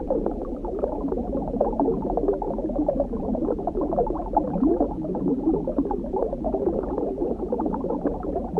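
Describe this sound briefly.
Steady underwater bubbling: a dense stream of small bubbles popping and gurgling, with a faint low rumble beneath.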